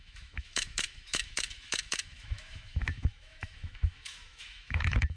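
Airsoft gunfire: a quick string of sharp shots, about five a second, then scattered heavier knocks and a dense cluster of them near the end.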